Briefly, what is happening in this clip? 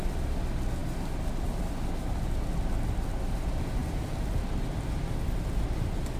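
Steady low rumble of a car driving on a wet highway in the rain, heard from inside the cabin: tyre and road noise with the engine underneath.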